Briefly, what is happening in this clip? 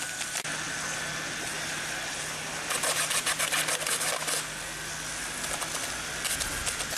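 CO2-powered BB cannons on remote-control model warships firing in rapid clattering bursts, three main volleys, over a steady low hum.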